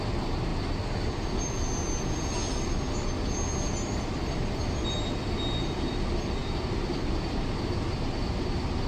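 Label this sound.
train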